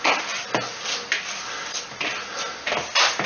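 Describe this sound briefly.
A hand working minced meat in a plastic bowl: faint, irregular light knocks and rubs against the bowl.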